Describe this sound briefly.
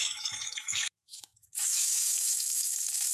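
Hot oil sizzling in a wok as food fries.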